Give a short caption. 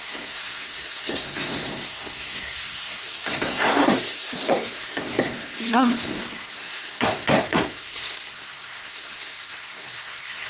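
Chicken fry masala sizzling in a metal kadai on a gas burner while a flat metal spatula stirs it.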